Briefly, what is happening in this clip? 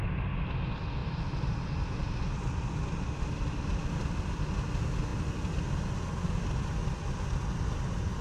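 Car cabin noise at speed: a steady low road-and-engine rumble.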